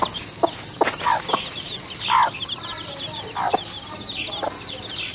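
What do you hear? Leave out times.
A hen clucking now and then while her chicks keep up a constant high peeping. Short taps of beaks pecking grain on the feeder tray are scattered throughout.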